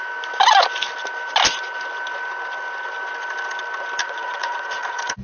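Two short scrapes from handling a plastic catch cup and a hydraulic line fitting under a tractor frame, with faint ticks between them over a faint steady hum.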